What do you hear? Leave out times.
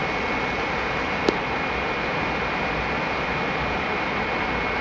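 Steady rush of airflow and jet engine noise inside a Boeing 767 cockpit in flight on approach, with a constant thin high whine and a few sharp clicks.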